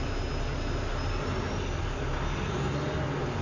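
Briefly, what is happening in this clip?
2014 Mack TD713 truck's diesel engine idling steadily.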